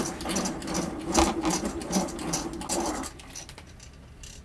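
Hand-cranked rotary egg beater whirring through thick pancake batter in a stainless steel bowl, with rapid clicking and a steady hum; it stops a little under three and a half seconds in.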